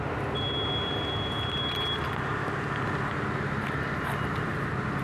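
Steady outdoor background rumble with a few faint ticks, likely the camera operator's footsteps on gravel and sand, and a thin high steady whistle lasting about a second and a half near the start.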